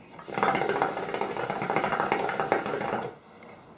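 Shisha water bowl bubbling steadily as smoke is drawn through the hose, for about three seconds, then stopping.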